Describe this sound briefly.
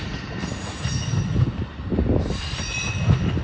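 Amtrak passenger train's last cars rolling past and away: a low rumble of wheels on rail with scattered knocks and faint high wheel squeals now and then.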